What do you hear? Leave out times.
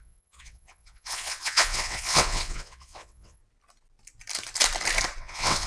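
Foil Donruss Optic trading-card packs being torn open one after another.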